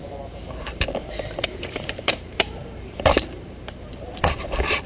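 Scattered sharp clicks and knocks, the loudest a double knock about three seconds in, with others at the start and near the end.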